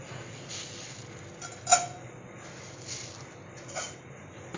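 A metal spoon tipping sugar into an empty aluminium saucepan for caramel. There are a few faint taps and one light metallic clink with a brief ring about two seconds in.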